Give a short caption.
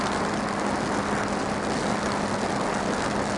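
Small electric motor and propeller of an RC airplane heard from on board, running at a steady throttle with a constant hum. Wind rushes over the camera's microphone.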